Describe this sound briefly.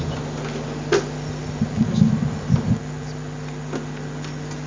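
Steady electrical hum from a public-address system.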